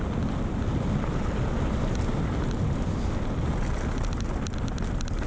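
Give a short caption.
Wind rushing over the microphone of a mountain bike descending a loose gravel trail.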